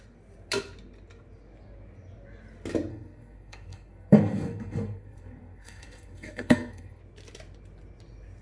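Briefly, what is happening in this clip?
Stainless steel mixer-grinder jar clinking and scraping against a steel bowl as ground biscuit powder is tapped out of it.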